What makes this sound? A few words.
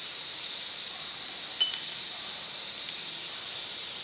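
glassware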